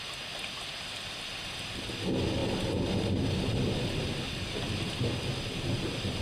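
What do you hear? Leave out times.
Steady hiss of heavy rain.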